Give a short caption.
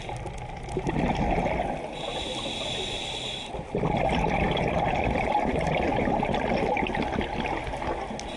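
Scuba diver breathing through a regulator.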